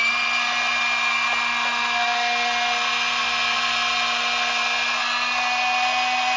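The tipper-bed lift motor and gearbox of a 1/14 WLtoys 14600 RC dump truck whining steadily as it lowers and raises the bed, with the pitch shifting slightly higher about two seconds in.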